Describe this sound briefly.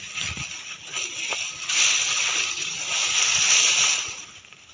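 Tall dry grass and stems rustling and swishing against a body and phone pushing through them, in uneven swells.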